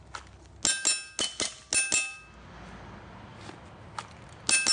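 Pistol fired in double taps: three quick pairs of sharp shots with a metallic ring about half a second in, then another pair near the end.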